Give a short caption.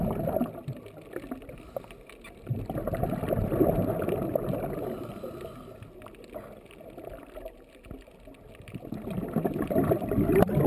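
Scuba diver's exhaled bubbles from a regulator underwater.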